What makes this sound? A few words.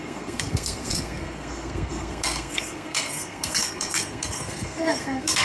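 spoon and bowl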